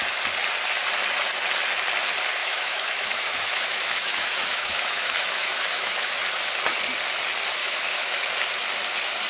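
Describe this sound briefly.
Chicken and potato pieces sizzling steadily in hot oil in a pan as they are stirred with a metal spatula.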